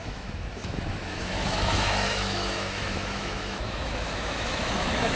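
Street sound with a motor vehicle's engine running as a steady low hum and traffic noise growing louder about one and a half seconds in, with passers-by talking.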